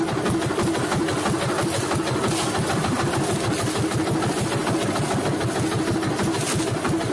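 A fishing boat's engine running loudly and steadily close by.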